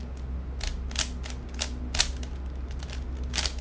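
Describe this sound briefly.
A 3x3 speed cube being turned by hand, its plastic layers clacking in a run of quick, uneven turns as a last-layer (COLL) algorithm is performed.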